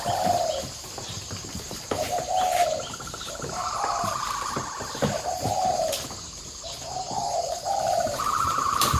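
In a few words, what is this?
dove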